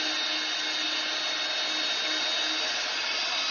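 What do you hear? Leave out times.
Rotary tool spinning a felt bob loaded with polishing compound against a pistol barrel's feed ramp: a steady high motor whine with the rubbing of the felt on the steel.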